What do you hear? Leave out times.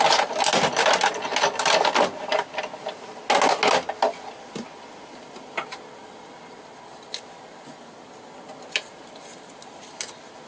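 Sizzix Big Shot die-cutting machine being hand-cranked.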